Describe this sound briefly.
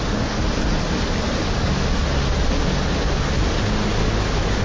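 Whitewater rapids rushing over boulders in a small rocky river.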